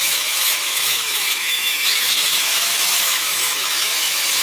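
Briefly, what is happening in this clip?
Electric angle grinder with a sanding pad grinding the steel of a cleaver blade made from chainsaw steel: a steady motor whine over a hissing scrape of abrasive on metal. The motor's pitch repeatedly dips and recovers as the pad works across the blade.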